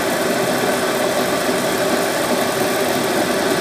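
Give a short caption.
Steady noise of a litre of water in a lidded aluminium pot heating on a soda-can alcohol groove stove, with bubbles forming loudly on the bottom of the pan: the water is nearing a rolling boil.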